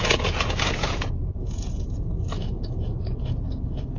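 A paper fast-food bag rustles for about the first second, then French fries are chewed, with soft crunches and small clicks.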